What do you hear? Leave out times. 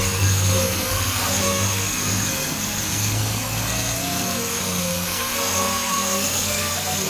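Angle grinder with a sandpaper disc running steadily while sanding a wooden cabinet top, its motor whine wavering slowly in pitch, with the rasp of the abrasive on the wood beneath it.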